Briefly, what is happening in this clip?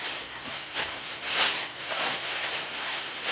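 Black plastic trash bags rustling and crinkling as they are handled and pulled over a person, with scattered knocks and bumps.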